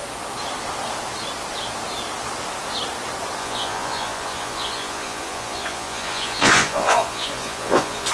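A hard-thrown stone-tipped spear striking with one loud, sharp knock about two-thirds of the way in, followed at once by a second knock and a few smaller knocks. The point glances off the target and sticks in a wooden throwing target, breaking off.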